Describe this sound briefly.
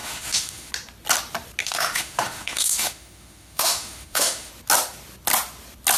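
Glossy green slime pressed and folded by hand, giving loud sharp pops and clicks of trapped air.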